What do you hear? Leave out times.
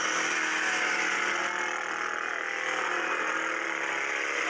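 Three-wheeled motorcycle engine running and being revved.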